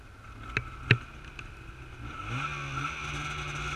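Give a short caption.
Snowmobile heard from on the machine.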